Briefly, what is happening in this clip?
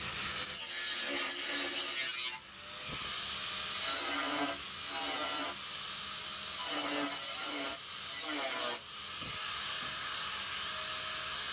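Angle grinder grinding the steel of a Land Rover Series 3 radiator panel, the load coming and going as the disc bites.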